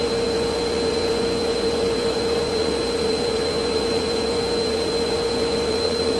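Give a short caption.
Vacuum cleaner running steadily: a constant rush of air at an even level, with a steady hum and a fainter high whistle over it.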